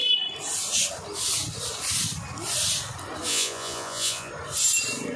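Broom sweeping a paved surface: regular short swishes, about three every two seconds.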